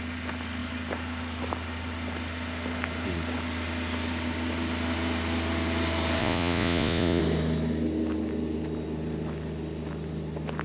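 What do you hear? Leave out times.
Small engine of a passing machine, such as a golf-course mower, running steadily.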